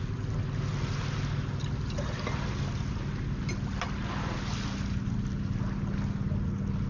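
A steady low engine hum under a constant outdoor hiss, with one sharp click about four seconds in.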